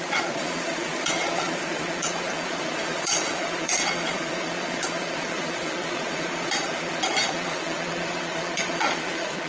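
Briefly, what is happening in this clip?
A metal spatula clinks and scrapes against a wok and a steel plate as stir-fried vegetables are served.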